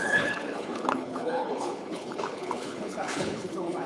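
Footsteps clacking on a hard floor among indistinct voices, with a brief high-pitched squeal near the start.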